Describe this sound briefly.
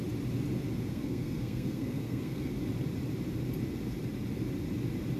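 Steady low rumble of a Boeing 757-200's jet engines and the airflow past the fuselage, heard from inside the passenger cabin as the airliner is on approach.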